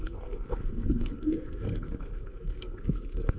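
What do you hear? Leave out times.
Muffled water sloshing and gurgling heard through a camera held underwater, swelling and fading, with a few sharp knocks.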